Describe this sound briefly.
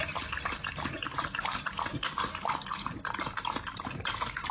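A pit bull eating a raw meal from a bowl.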